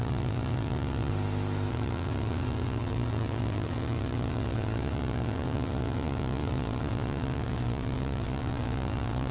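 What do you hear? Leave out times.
Steady electrical mains hum with many overtones over a faint hiss.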